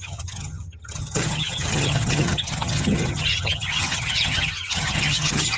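Java sparrows chirping and fluttering, with close rustling and handling noise as the phone is pushed into a straw-lined clay nest pot. Quiet for about the first second, then busy and irregular.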